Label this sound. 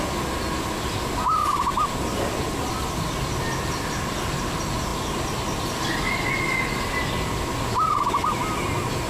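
dove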